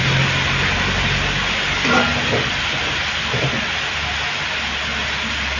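Marinated pork belly slices sizzling steadily in a hot wok as they are pan-grilled. A brief light clink comes about two seconds in.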